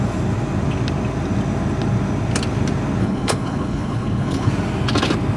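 Engine and running noise of an off-road 4x4 driving slowly on a dirt track, heard from inside the cab. A few sharp knocks and rattles come about two and a half, three and a half and five seconds in.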